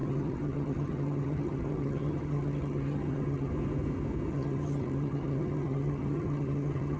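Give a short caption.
Steady drone of a passenger airliner heard from inside the cabin in flight: engine and airflow noise with a strong low hum, unchanging throughout.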